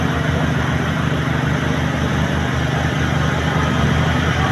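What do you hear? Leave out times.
Road traffic.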